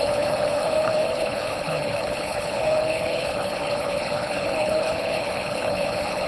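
Motorized fire tornado rig running: a steady motor hum, its pitch wavering slightly, over the rushing noise of the spinning column of flame.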